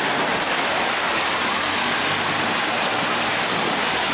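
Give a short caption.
Rain falling on a city street, a steady hiss, with traffic on the wet road.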